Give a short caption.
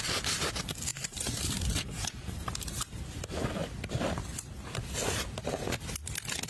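Close-miked handling of paper stickers on a notebook page: irregular scraping, rubbing and crackling as stickers are handled and pressed down by fingertips, with many small clicks and taps from metal tweezers.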